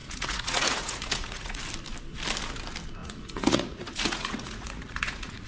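Plastic food packets and paper sheets rustling and crinkling as they are handled, a dense run of irregular crackles.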